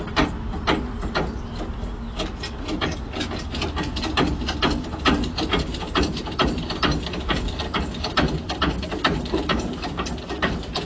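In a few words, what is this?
winch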